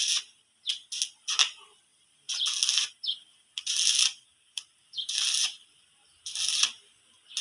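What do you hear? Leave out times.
Electric arc welding on a steel gate frame.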